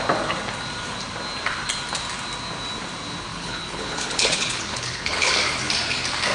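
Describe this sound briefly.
Ambience of a large hall: a steady background hum with indistinct voices and scattered knocks and clatter.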